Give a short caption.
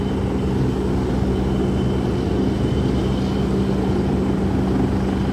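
Helicopter running on the ground with its rotor turning: a steady, unbroken drone with a thin high whine over it.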